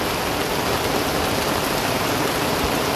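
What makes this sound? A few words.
rain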